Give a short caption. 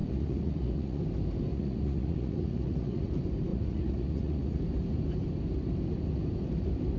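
Steady low roar of jet engines and rushing air, heard inside the cabin of an Airbus A320-family airliner in flight.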